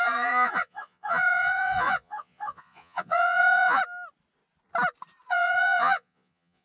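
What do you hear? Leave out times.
A hunter blowing a goose call to draw in flying Canada geese.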